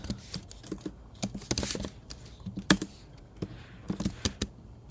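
Typing on a computer keyboard: irregular keystroke clicks as a line of code is entered.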